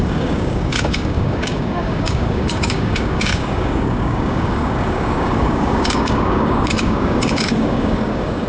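Shimano bicycle gears shifting, with sharp clicks singly and in small clusters, over the steady rumble of the bike rolling along.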